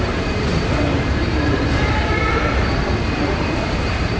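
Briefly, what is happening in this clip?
Steady low rumble of airport apron noise from aircraft and ground equipment, heard through the terminal glass, with a faint steady high whine over it.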